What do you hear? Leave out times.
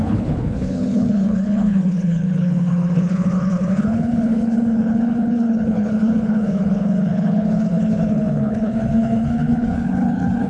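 FPV drone's electric motors and propellers buzzing.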